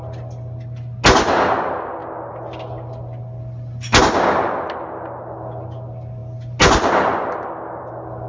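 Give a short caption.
Glock 43 9mm pistol fired shot by shot, about eighteen shots, each one echoing off the concrete of an indoor range.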